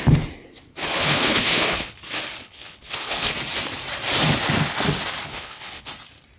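Thin plastic bag rustling and crinkling as it is handled, in several spells, stopping about a second before the end.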